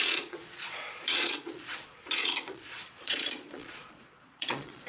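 Hand ratchet wrench clicking in five strokes about a second apart, the last one shorter and sharper, as it turns the forcing screw of a ball joint press to push out a lower ball joint.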